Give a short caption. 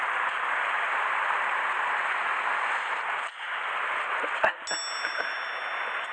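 Steady rush of stream water spilling over the low concrete steps of a culvert and pouring from a drain pipe.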